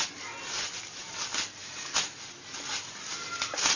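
Dry, brittle agar-agar (china grass) strands crackling and rustling as hands pull them apart, with irregular small snaps and clicks.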